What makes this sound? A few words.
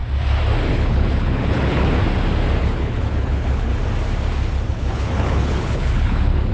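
ship wake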